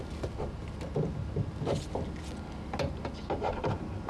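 Plastic trim stick prying at a car door's outer belt molding: scattered sharp clicks and light scraping of plastic on the molding and door edge, the stick finding nothing to catch on.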